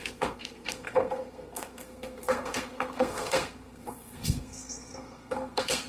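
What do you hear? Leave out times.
Plastic magnetic building tiles clicking as they snap together and are set down and shifted on a wooden table.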